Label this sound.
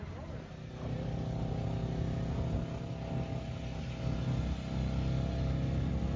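UTV engine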